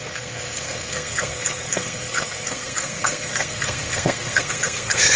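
A cat lapping water from a glass: faint, quick, irregular clicks of its tongue in the water.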